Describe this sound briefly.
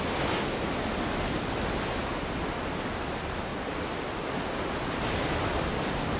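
Ocean surf breaking.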